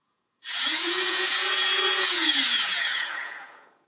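Brushless motors of a QAV250 miniquad spinning up on throttle after the quad is armed: a loud, high-pitched electric whine that starts suddenly, rises in pitch, holds, then winds down and fades as the throttle is pulled back.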